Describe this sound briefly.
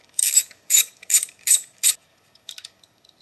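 Socket ratchet clicking while loosening the 10 mm bolts that hold the ignition coils.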